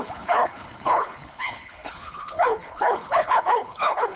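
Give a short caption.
A dog barking and yipping in many short, pitched calls in quick succession, eager for a toy held up in front of it.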